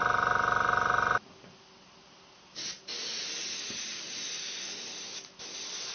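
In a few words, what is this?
airbrush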